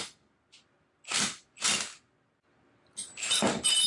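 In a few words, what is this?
impact wrench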